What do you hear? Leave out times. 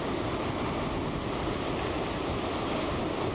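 Strong onshore wind blowing across the microphone over the steady wash of heavy, wind-blown storm surf closing out along the beach.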